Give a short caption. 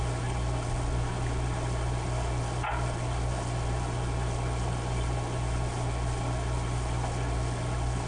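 Steady low mechanical hum of machine-shop machinery.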